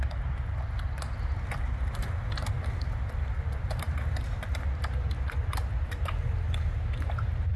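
Fish feeding on floating bread at a pond's surface: a scatter of small irregular clicks and pops as their mouths break the water, over a steady low rumble.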